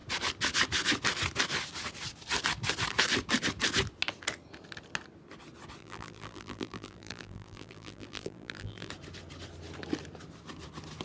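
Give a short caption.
Fast back-and-forth rubbing strokes on a shoe during cleaning and polishing.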